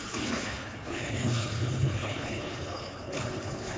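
Horror film soundtrack played over speakers in a gymnasium: a hissing wash with a low rumble that swells about a second in, and a sharp hit near the end.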